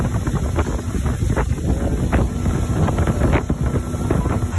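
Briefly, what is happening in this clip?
Motorboat under way: a steady low engine drone under heavy wind buffeting on the microphone and water rushing past the hull.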